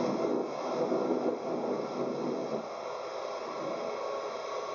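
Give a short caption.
The CFM56 turbofan engines of an Airbus A340-300 taxiing past: a steady rushing jet noise with high, even whining tones.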